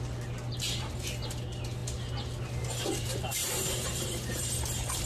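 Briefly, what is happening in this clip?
Several Jindo dogs moving about.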